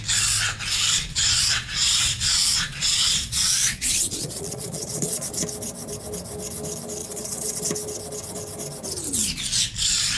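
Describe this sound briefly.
Kitchen knife with a clip-on angle guide being stroked back and forth across a wet coarse whetstone.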